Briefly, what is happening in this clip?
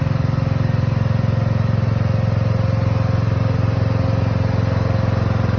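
Riding lawn mower engine running steadily as the mower is driven slowly.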